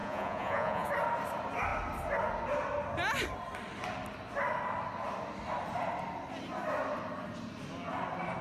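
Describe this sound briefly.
A dog yipping and barking in quick, short calls that go on almost without a break.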